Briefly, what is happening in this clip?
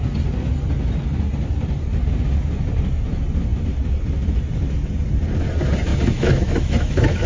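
Heavy earth-moving machinery's diesel engine running with a steady low rumble.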